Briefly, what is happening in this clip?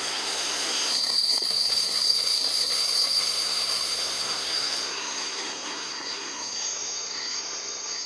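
R160B subway train with Siemens propulsion pulling out and accelerating past.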